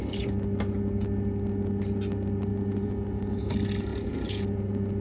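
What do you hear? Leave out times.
Benchtop drill press motor running with a steady hum.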